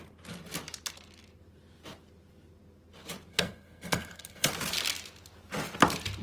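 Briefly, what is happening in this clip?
Cat scrabbling in a litter box of wood-pellet litter, kicking pellets out so they clatter onto the plastic box and the hard floor in sharp clicks and rattles.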